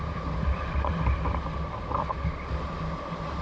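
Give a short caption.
Gotway MSP electric unicycle riding at highway speed: wind rushing and buffeting over the microphone, with road rumble and a steady high whine.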